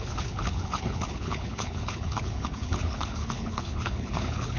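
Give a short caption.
Carriage horse's hooves clip-clopping steadily on a paved road as it pulls a horse-drawn carriage.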